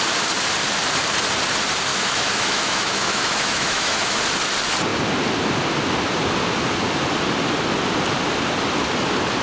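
Steady rushing of flowing water. About halfway through it changes abruptly to a duller, lower rush.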